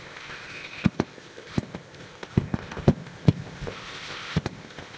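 Fireworks display: aerial shells bursting overhead, about eight sharp bangs at irregular intervals over a continuous rumble and crackle of the show.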